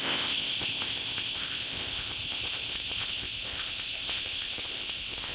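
Steady high-pitched buzzing of a cicada chorus, with faint footsteps on the ground.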